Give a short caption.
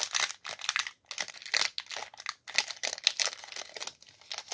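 Foil wrapper of a Yu-Gi-Oh booster pack crinkling and being torn open by hand.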